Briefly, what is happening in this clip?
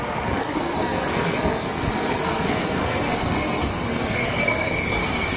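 Iyotetsu type 50 tramcar with nose-suspended traction motors running in on street track and slowing for the stop, with a dense low rumble from the running gear.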